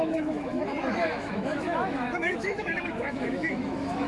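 Babble of a large crowd at a cattle market, many people talking at once, steady and lively.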